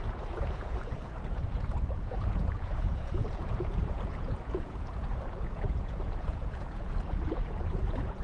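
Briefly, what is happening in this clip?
Wind rumbling on the microphone, over the wash of choppy river water.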